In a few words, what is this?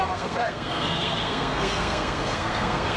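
vehicle horn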